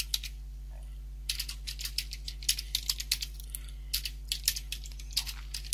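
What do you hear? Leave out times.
Typing on a computer keyboard: irregular runs of key clicks with short pauses between them, over a steady low hum.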